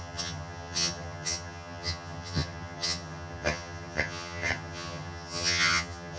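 Steel spoon scraping and clinking against a stone mortar as sticky pounded wood apple and jaggery is scooped out: a string of short, sharp clicks and scrapes.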